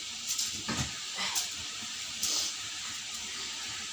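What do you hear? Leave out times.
Small whole fish being dropped into a pot of curry gravy, giving several short wet plops over a steady hiss.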